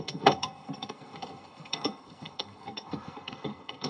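Metal parts at the end of a wood lathe's headstock spindle being turned and fitted by hand: a run of irregular metallic clicks and ticks, thickest in the first second.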